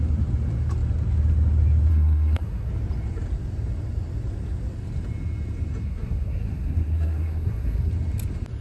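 Steady low rumble of a road vehicle on the move, heard from inside its cabin, with a few faint clicks. The rumble drops suddenly in level a little over one and a half seconds in and again near the end.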